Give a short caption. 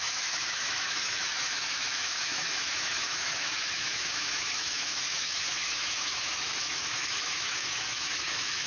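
Cornmeal-coated snapper frying in hot oil in a pan: a steady, loud sizzle.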